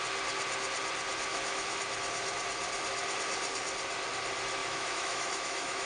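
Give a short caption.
Lathe running with a steady mechanical whine while its tool cuts a snap ring groove into a small block Chevy piston.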